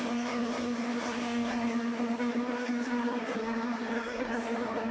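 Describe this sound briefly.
A pack of IndyCars running at speed through the corner, many twin-turbo V6 engines overlapping in one loud, continuous sound.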